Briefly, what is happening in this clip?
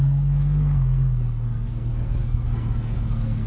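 Sports car engines running at low revs as the cars roll slowly past.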